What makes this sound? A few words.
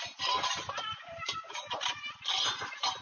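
sheet metal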